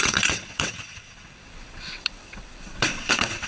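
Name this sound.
fireworks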